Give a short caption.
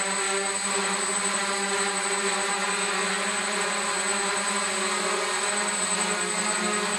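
DJI F550 hexacopter hovering: its six electric motors and 8x4.5 propellers give a steady multi-tone buzzing hum that holds an even pitch and level.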